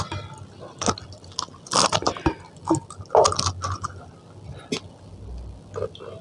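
Crisp, hollow pani puri shells being cracked open with the fingers: a sparse scatter of small crunches and crackles.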